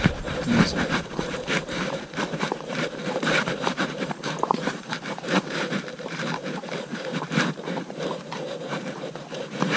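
A horse walking along a woodland track covered in fallen leaves: irregular rustling, crunching and scraping of hooves through the leaves and brush.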